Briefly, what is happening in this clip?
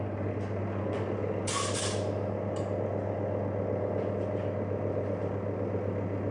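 Short hisses of compressed air from a spray gun being triggered.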